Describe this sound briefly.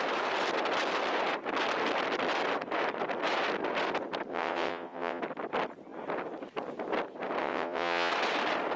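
Wind buffeting the camera microphone: a steady, loud rushing with brief irregular dips.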